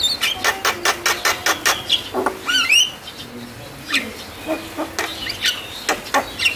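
Male Javan myna (jalak kebo) singing. It gives a rapid run of sharp, clicking notes, then quick rising whistles a little past two seconds in, then more scattered sharp notes and whistles after a short lull.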